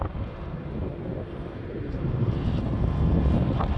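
Uneven low rumble of wind buffeting the microphone on a car ferry's open top deck, growing louder about two seconds in.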